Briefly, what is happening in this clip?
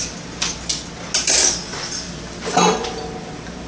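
Kitchen tap water running briefly and shutting off.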